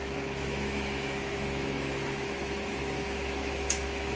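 Steady mechanical hum with one short, sharp click near the end.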